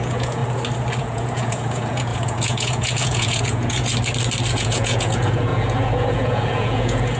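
A pan of instant noodles simmering on a gas burner: fast, irregular clicking and crackling in two spells, the first about two and a half seconds in and the second near the end, over a steady low hum.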